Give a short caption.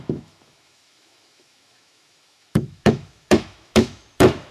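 Claw hammer driving nails into plywood roof sheathing.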